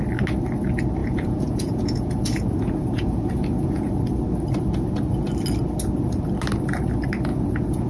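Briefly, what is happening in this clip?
Cat eating dry kibble from a dish, with scattered small crunches and clicks of chewing over a steady low hum.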